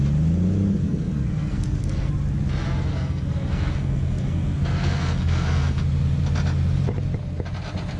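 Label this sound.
car engine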